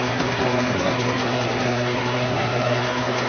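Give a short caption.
Steady mechanical hum of kitchen equipment.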